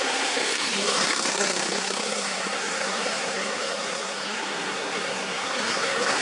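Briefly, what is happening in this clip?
Road traffic.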